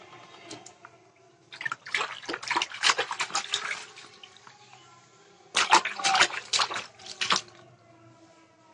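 A baby slaps and splashes the water in a plastic basin with her hands. The splashing comes in two bouts of quick strokes, about two seconds in and again about six seconds in.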